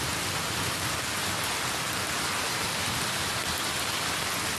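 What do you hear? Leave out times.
Steady rain mixed with a crackling wood fire, with scattered sharp pops.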